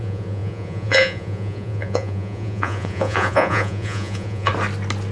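Wooden spoon scraping chopped tomato sauce out of a glass jar, then clicking and scraping across a granite-coated non-stick pan as the sauce is spread. One sharp knock about a second in is the loudest sound.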